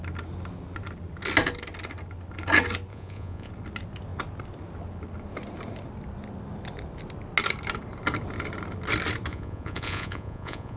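A 7/16-inch ratchet wrench clicking in short bursts, with small metal clinks, as it tightens nuts onto 1/4-inch bolts holding steel conduit straps and a saw blade. There are about half a dozen bursts, bunched near the start and again toward the end.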